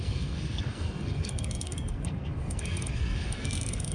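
Steady low rumble of wind on the microphone, with two short bursts of rapid high-pitched chirps.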